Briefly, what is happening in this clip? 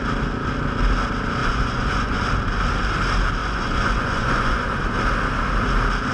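Motorcycle riding at speed: a steady rush of wind over the microphone on top of the engine's low drone.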